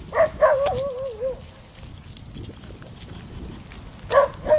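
Dog barking in an off-leash play session: two sharp barks about half a second in, the second drawn out into a wavering, howl-like note, then two more sharp barks near the end.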